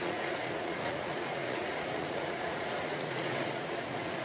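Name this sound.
rain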